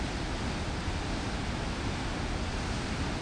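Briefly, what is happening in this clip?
Whitewater from a dam spillway and river rapids in high flow.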